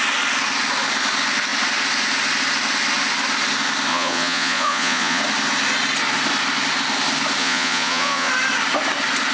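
Vegetables cooking in a steel kadai on a gas stove and being turned with a metal spatula: a steady loud hiss over a constant low hum.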